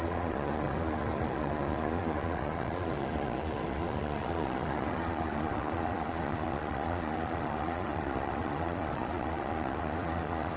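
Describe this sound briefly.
Steady in-flight drone and air rush of a KC-135 Stratotanker, heard from inside the aircraft at the boom operator's station, with an even low hum and no change in level.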